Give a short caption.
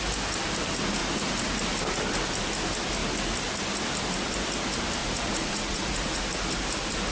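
Mechanical watch movement ticking: the escapement beats in a rapid, even rhythm, faintly.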